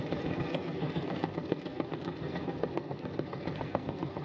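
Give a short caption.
Electric meat grinder running steadily under load, grinding whole herring through its auger and cutting plate.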